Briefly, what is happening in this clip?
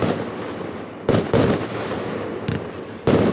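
Consumer firework cake (multi-shot battery) firing.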